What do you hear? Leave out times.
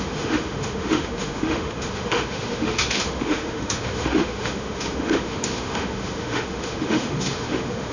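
Frozen shaved ice coated in matcha and milk powder being crunched and chewed, a rapid irregular crackle of small cracks, with chopsticks digging and knocking in a plastic bowl.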